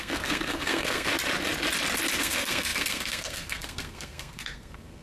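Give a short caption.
Cardboard-and-paper dog-treat box crinkling and rustling as it is shaken and squeezed by hand.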